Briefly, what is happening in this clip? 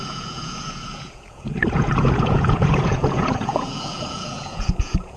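Scuba diver breathing underwater through a regulator.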